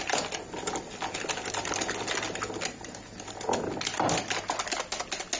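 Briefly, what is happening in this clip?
Wire balloon whisk beating a thick yogurt, egg-yolk and flour mixture in a glass bowl: a fast, dense run of clicks and scrapes of the wires against the glass.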